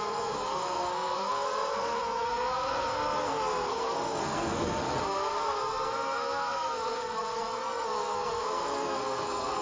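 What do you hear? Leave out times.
A 180-size FPV racing quadcopter's four DYS BE1806 2300kv brushless motors spinning HQ 4045 bullnose props, heard on the onboard camera: a high whine whose pitch keeps rising and falling with the throttle.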